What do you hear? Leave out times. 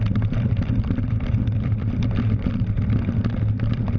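Steady rumble of a cyclocross bike riding fast over grass and dirt, the tires' rolling noise mixed with wind buffeting the microphone, with scattered small knocks from bumps in the ground.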